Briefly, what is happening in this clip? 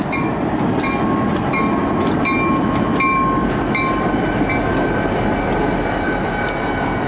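Diesel locomotives rumbling past a grade crossing.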